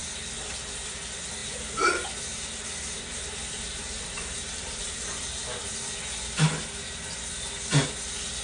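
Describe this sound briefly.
Bathroom sink tap running steadily while someone washes at the basin, with a few brief louder sounds, splashes and knocks, scattered through it.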